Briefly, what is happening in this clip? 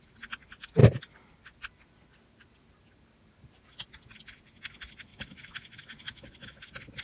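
Hex driver backing small screws out of an RC car's gear differential case: three stretches of fine, rapid ticking and scraping as the screws turn.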